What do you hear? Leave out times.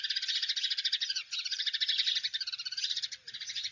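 A dense, continuous chorus of many birds chirping and chattering together.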